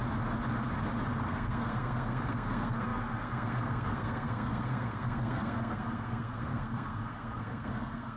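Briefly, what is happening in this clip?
Hero Super Splendor motorcycle cruising at about 70–80 km/h.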